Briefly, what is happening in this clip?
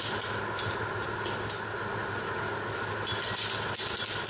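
Kitchenware being handled: small clinks and taps of a bottle, measuring cups and the blender jar's lid, in two clusters with a quiet spell between.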